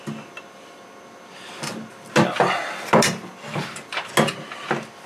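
Clunks and scraping as a Granberg Alaskan small log mill's aluminium frame, with an electric chainsaw mounted, is handled and shifted on a wooden workbench: a click at the start, then a run of irregular knocks and rubs, loudest twice around the middle.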